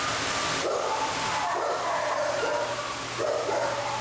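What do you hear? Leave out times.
Dogs barking in shelter kennel runs.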